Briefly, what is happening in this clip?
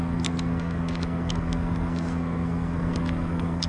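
Light clicks and a couple of short scrapes from small metal injector parts and hand tools being handled, over a steady low hum.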